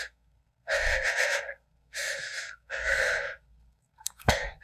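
A woman's heavy, ragged breathing: a few quick gasps, then about four longer breaths, each under a second, as she jolts awake from a nightmare.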